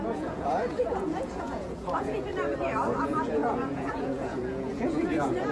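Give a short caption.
Indistinct background chatter of several people talking, quieter than a close voice and with no words standing out.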